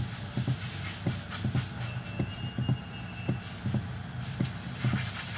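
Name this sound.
steering column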